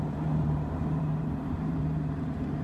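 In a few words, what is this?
turboprop engine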